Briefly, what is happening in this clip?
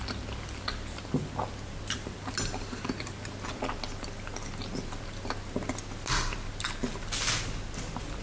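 Close-miked chewing of soft ravioli in tomato sauce, wet mouth sounds with scattered sharp clicks throughout.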